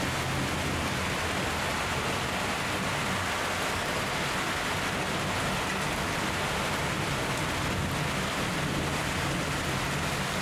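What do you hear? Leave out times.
Cloudburst: heavy rain pouring down in a steady, even hiss.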